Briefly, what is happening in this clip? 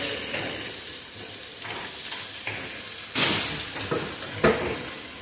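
Sliced onions frying in hot oil in a wok, sizzling, with a wooden spatula stirring them and scraping and knocking against the pan.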